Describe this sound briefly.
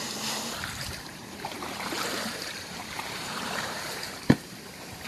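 Wind on the microphone with lake water lapping and splashing.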